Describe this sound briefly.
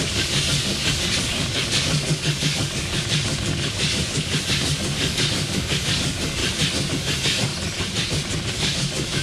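Swedish SJ E2 steam locomotive No. 1040 of 1910 running along the line, heard from inside its cab: a steady low rumble with a rapid, even clatter.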